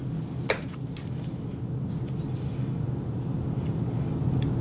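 A steady low hum, with one sharp click about a second in and a few faint ticks.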